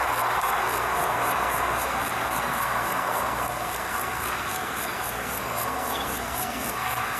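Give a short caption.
Steam locomotive C58 working as it approaches from afar.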